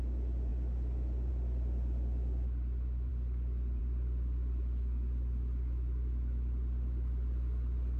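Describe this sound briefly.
A sightseeing boat's engine running with a steady low drone.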